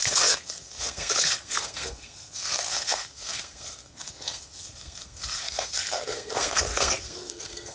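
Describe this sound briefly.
Plastic stretch film crackling in short, irregular bursts as it is pulled off the roll and wrapped over a branch-frame dome, with footsteps crunching in snow.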